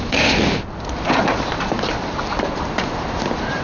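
Gravel crunching: a short scuff about a third of a second in, then scattered light clicks of small stones.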